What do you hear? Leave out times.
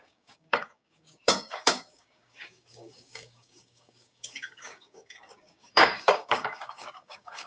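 Sharp taps and clinks of eggs and a metal utensil against a stainless steel mixing bowl as eggs are cracked and handled. A few scattered taps come first.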